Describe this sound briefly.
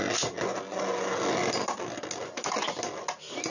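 A few clicks.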